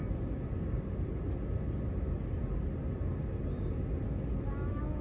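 Steady low noise inside a jet airliner's cabin in flight, from the turbofan engine and the airflow, heard from a window seat beside the engine. A faint voice comes in near the end.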